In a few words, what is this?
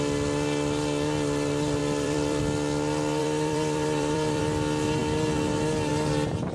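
model aircraft engine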